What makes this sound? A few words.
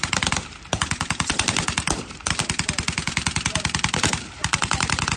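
machine gun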